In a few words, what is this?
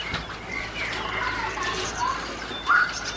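goat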